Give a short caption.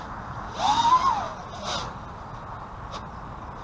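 A 5-inch racing quadcopter's brushless motors (RCX RS2207 2400KV on 4S, spinning 5-inch tri-blade props) whining in three throttle bursts.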